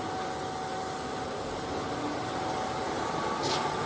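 Concrete mixer truck running, a steady engine hum with street noise.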